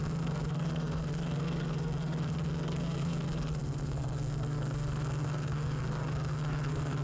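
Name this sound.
drone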